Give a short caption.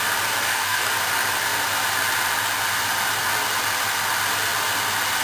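JET wood lathe and its dust extractor running steadily: an even, loud rushing hum with a low drone underneath.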